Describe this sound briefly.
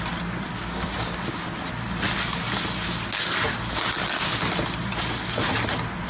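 Packing material being handled: a white foam wrap sheet rustling and crinkling, with cardboard and cables knocking, as a soundbar is unwrapped and lifted out of its box. Irregular short sharp rustles.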